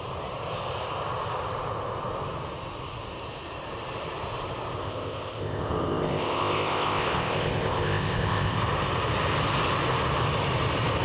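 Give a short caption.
Boeing 737 twin CFM56 turbofan engines running with a steady whine as the airliner lines up and moves down the runway.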